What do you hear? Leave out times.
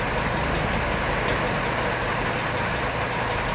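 A steady low hum with hiss and no distinct events.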